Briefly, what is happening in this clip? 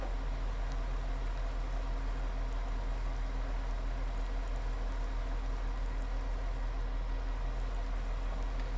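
Timber truck's diesel engine running steadily.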